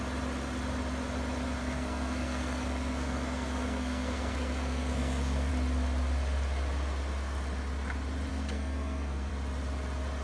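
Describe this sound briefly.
Caterpillar tracked hydraulic excavator's diesel engine running steadily as it digs and loads dirt, with a deep hum under it and the level swelling several times as the machine works.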